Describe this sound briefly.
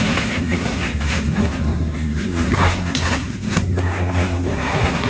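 Handling of a Hayabusa T3 Kanpeki leather boxing glove as its hook-and-loop wrist strap is pulled and pressed closed: a string of short, irregular scrapes and rustles, over a low steady hum.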